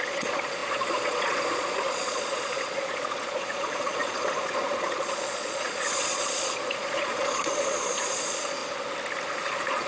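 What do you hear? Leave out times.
Scuba regulators heard underwater.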